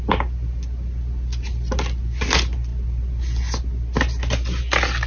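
Paper instruction sheet being handled and turned over: a scatter of short, faint rustles and flicks, with a brief longer rustle about three seconds in.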